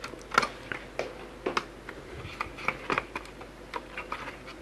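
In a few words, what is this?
screwdriver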